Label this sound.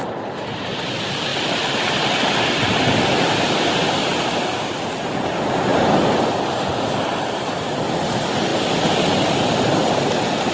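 ocean waves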